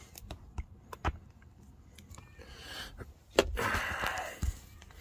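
Handling noise: faint scattered clicks and crinkles as a metal tube of glue is squeezed onto the vinyl seam, then a louder rustle a little under three and a half seconds in as the phone is moved.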